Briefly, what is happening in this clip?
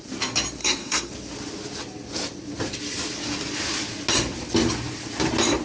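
Cleaning a gas stove top: a cloth scrubbing over the enamel and burners.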